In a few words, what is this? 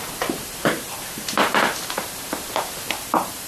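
knocks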